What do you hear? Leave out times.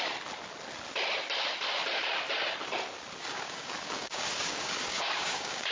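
Wooden floor planks clattering and knocking as they are handled, stacked and laid into place, a dense run of irregular sharp knocks with short pauses.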